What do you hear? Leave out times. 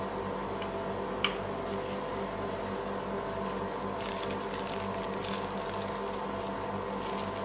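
Steady mechanical hum from the rolled-ice-cream machine's refrigerated cold plate. Over it come scattered light clicks and rustles of items being handled at the plate.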